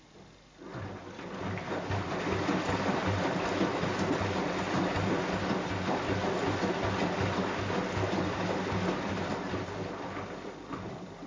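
Beko WMY 71483 LMB2 front-loading washing machine turning its drum during the wash, tumbling wet laundry through sloshing water. The turn starts about half a second in, runs steadily, and dies away near the end as the drum stops.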